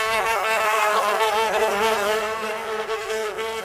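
Buzzing of a flying bee, steady in level with its pitch wavering up and down as it flies, growing fainter near the end.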